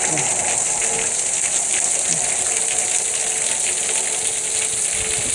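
Water trickling and splashing at a frozen waterfall: a steady fizzing hiss with small ticks.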